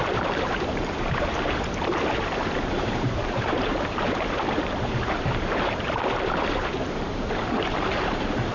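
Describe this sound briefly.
Small lake waves lapping and splashing close by, in an irregular run of little slaps of water.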